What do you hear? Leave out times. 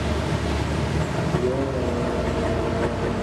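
Heavy diesel truck engines labouring under load as loaded trucks crawl through deep mud ruts, a steady low drone whose pitch shifts up and down with the throttle.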